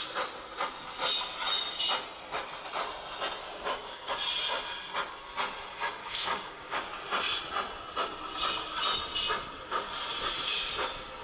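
Steam-locomotive sound from the ESU LokSound 5 decoder in a Gauge 1 model of a Prussian T3 tank engine: rhythmic chuffing with hissing, played through the model's speaker.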